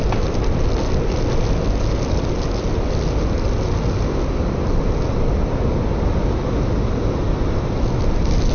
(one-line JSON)
{"title": "Punnetts Town, UK - Gusty Wind, Icy Snow", "date": "2017-01-12 19:20:00", "description": "First snow of Winter 16/17 with wind gusting. Tascam DR-05 placed on fence post with wind muff using internal microphone.", "latitude": "50.96", "longitude": "0.31", "altitude": "130", "timezone": "GMT+1"}